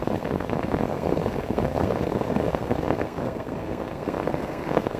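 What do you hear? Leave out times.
Heavy rain pouring down steadily, a dense even rush of drops with no let-up.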